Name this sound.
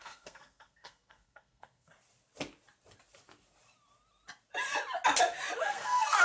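clapping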